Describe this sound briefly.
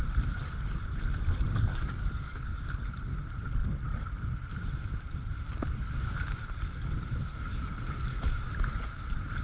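River rapids rushing and splashing around a kayak's bow and paddle blades as it paddles through whitewater, with wind rumbling on the microphone. A few sharp clicks stand out over the steady water noise.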